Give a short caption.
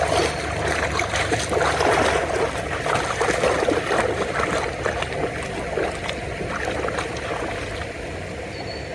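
Shallow river water running steadily.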